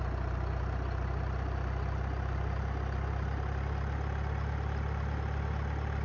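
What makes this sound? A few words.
truck engine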